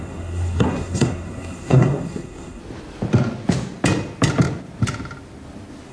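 Irregular knocks and taps, about a dozen, as a tripod-mounted large-format view camera is moved and handled, with a brief squeak about four and a half seconds in.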